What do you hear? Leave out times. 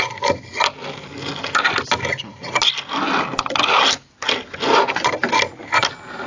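Fingerboards clacking and scraping on a wooden miniramp and its metal rail: many short, sharp clacks of tails and wheels hitting the wood, mixed with rolling and sliding scrapes.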